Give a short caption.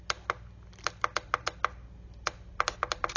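A five-cup drip coffee maker.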